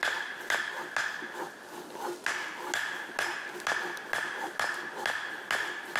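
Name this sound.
hammering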